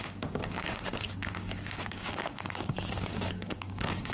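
Paper crinkling and rustling in a series of short, irregular crackles as a hand-drawn paper jewellery-box cut-out is handled and its flap opened.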